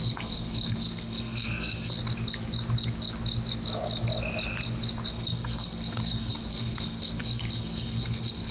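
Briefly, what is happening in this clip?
Night chorus of insects, a high-pitched chirping that pulses evenly and never stops.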